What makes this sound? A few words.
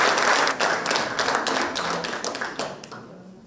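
applause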